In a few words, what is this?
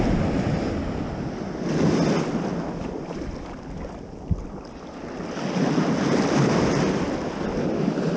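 surf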